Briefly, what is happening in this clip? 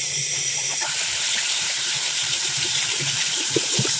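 Tap water running steadily into a bathroom sink, splashing over a plastic PSU fan rotor being washed under the stream.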